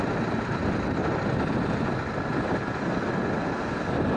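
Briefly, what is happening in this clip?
Motorcycle riding along a street: a steady mix of engine and road noise, holding an even level throughout.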